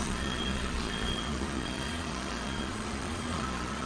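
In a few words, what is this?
traffic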